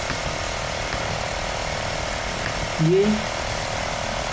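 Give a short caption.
Steady background hum with a few faint clicks of a computer mouse, between two brief spoken words.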